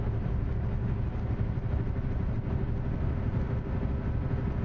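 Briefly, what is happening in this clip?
Kenworth T800 semi truck heard from inside the cab: the diesel engine running steadily at cruising speed, mixed with tyre and road noise, its pitch holding level throughout.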